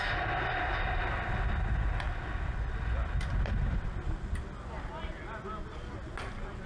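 Wind rumbling on an action-camera microphone, with faint distant voices of players talking. There are a few light clicks, and one sharp knock about six and a half seconds in.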